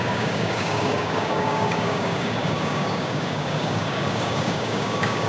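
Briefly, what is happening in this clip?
Freight train cars rolling past on the rails, a steady rumble and rattle of wheels. Thin wheel squeals come and go, and there are a few sharp clanks.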